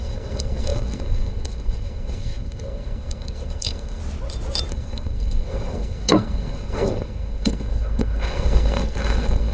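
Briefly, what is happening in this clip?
Knife working through raw eel flesh on a plastic-covered table: wet cutting, squelching and scraping with scattered clicks, and two sharp knocks.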